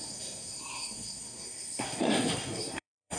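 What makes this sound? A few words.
firecracker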